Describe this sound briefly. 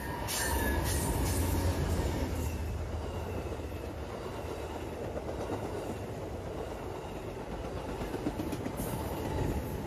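Amtrak Silver Meteor passenger train rolling past: a steady rumble of wheels on rails with scattered clicks and a faint thin whine.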